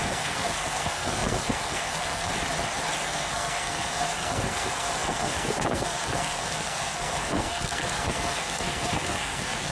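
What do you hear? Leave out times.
Steady rushing tyre and wind noise of a road bicycle riding in a group of cyclists, with a few sharp clicks and knocks.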